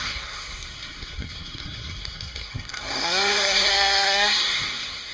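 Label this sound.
chainsaw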